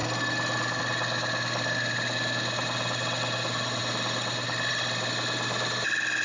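A machine running steadily and loudly, its pitch unchanging, with a sudden shift in tone about five and a half seconds in.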